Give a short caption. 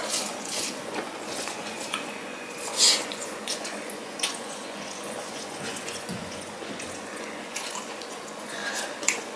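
Close-miked eating sounds: fingers squishing and mixing rice with fish curry on a steel plate, and wet, smacking chewing, with irregular sharp little clicks throughout.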